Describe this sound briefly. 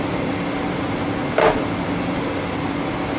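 Irregular sharp knocks and clicks, about ten of them, from a baby walker's plastic tray and the toys on it as the baby handles and bangs them, over a low steady room hum.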